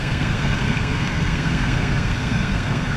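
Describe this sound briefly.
BMW K75 custom motorcycle's three-cylinder engine running under way, heard over steady wind and road noise.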